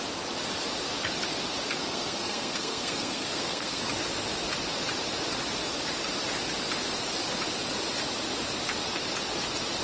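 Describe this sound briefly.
Steady outdoor hiss with a brighter high band.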